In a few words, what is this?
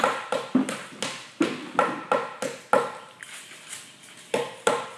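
hammer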